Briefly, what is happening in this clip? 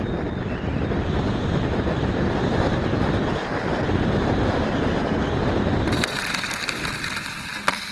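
RC Zephyr V-70 model plane landing, heard from its own onboard camera.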